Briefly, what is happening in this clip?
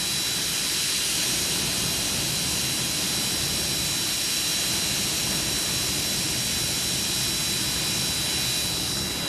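Jet engine running steadily at high power.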